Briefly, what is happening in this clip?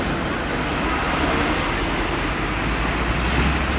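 Road traffic passing close by: cars, motorcycles and heavy trucks, a steady rumble of engines and tyres.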